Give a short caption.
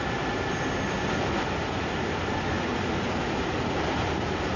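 Steady rushing background noise of a large hall, swelling slightly now and then.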